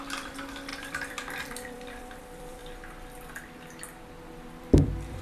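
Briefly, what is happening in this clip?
Malta orange juice pouring in a stream into a glass over ice, splashing as it fills.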